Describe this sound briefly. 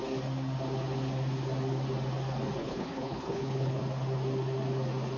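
Exmark 48-inch walk-behind commercial mower's engine running steadily under load while mowing grass.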